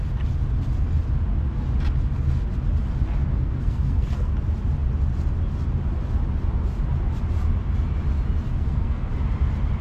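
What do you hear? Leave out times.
Meat cleaver chopping cooked pork on a wooden chopping block.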